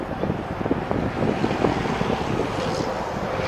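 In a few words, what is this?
traffic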